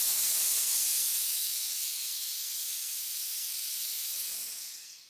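Air-ride suspension bags being dumped: a loud, steady hiss of air venting as the truck lowers to the ground, easing off gradually and stopping shortly before the end.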